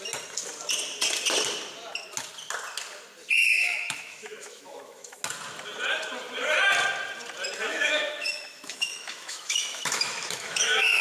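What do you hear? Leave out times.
Volleyball rally in a sports hall: a string of sharp impacts from the ball being struck and landing, mixed with players' shouted calls.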